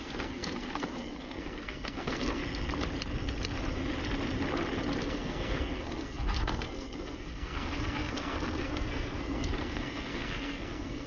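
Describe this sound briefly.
Downhill mountain bike rolling fast over a gravel and rock trail: tyres crunching over loose stones, with a constant rattle and clatter from the bike over the bumps and wind rushing on the helmet-mounted microphone.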